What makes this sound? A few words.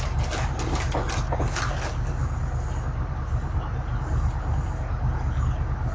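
snack bag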